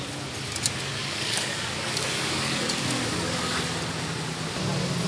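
Street traffic passing: a steady rumble of engines and tyres, with a few faint clicks about a second in.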